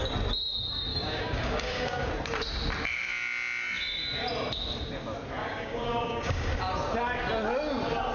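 Indoor basketball game sound: a basketball bouncing on a hardwood court amid players' and spectators' overlapping voices and calls, echoing in the gym.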